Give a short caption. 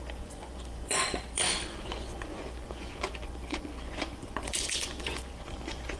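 Crisp air-fried wonton-skin taco shell crunching as it is bitten and chewed.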